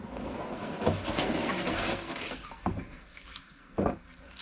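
Liquid pouring and splashing for about three seconds, then a few short knocks.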